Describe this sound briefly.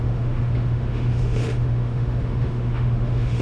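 A person slurping instant ramen broth from a plastic spoon.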